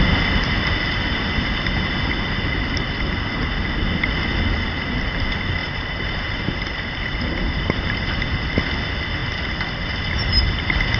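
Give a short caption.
Thunderstorm.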